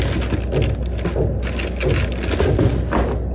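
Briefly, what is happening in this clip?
Cardboard sneaker box being handled.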